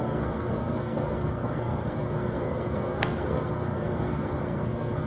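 Steady background hum of the shop with one sharp click a little past halfway, from a hand tool on the engine.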